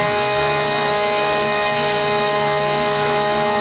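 SIP Hydroptic 8 jig borer running with a steady multi-tone mechanical hum, the low part of it shifting slightly while the table is inched to the next cylinder position.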